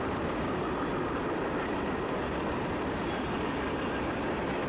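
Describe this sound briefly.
Freight train's tank cars and open hopper cars rolling past at a steady speed: a continuous, even rolling noise of steel wheels on the rails.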